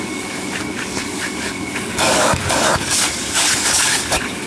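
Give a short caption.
Vacuum cleaner running, its hose nozzle sucking caked dust off a vacuum filter tray; the rush of air swells and changes repeatedly as the nozzle is pressed to and drawn across the filter.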